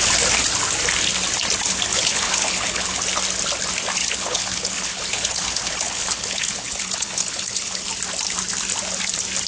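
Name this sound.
fountain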